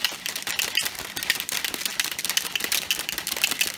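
A plastic shaker bottle of protein shake being shaken hard, a fast rattling of the liquid and lid that stops just before the end.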